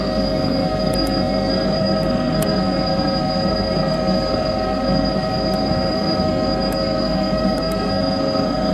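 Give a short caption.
Helicopter running steadily in flight, recorded from on board: a constant whine over a rushing noise, unchanging throughout.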